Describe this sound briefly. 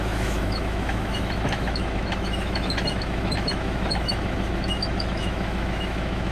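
Caterpillar backhoe loader's diesel engine running steadily, heard from inside the operator's cab.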